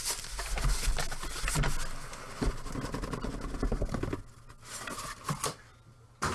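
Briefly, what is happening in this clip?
A sealed cardboard case being opened by hand: tape and cardboard tearing and scraping, flaps rustling, and irregular knocks as the case is handled.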